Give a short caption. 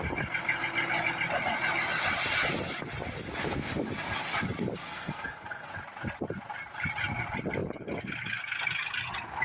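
Dump truck's diesel engine running under load while the tipper bed is raised to dump soil, with a steady whine over the engine note.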